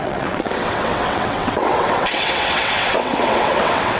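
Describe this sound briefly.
Steady background noise in an indoor tennis hall.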